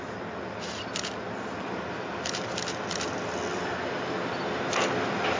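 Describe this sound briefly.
Kominato Railway KiHa 200 diesel railcar approaching slowly, its engine and running noise growing steadily louder. Sharp camera shutter clicks go off close by, a few at a time.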